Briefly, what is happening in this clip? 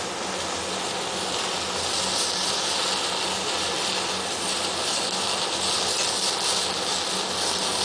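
Rows of standing matchsticks catching fire one after another, a steady hiss and crackle of igniting match heads and flames.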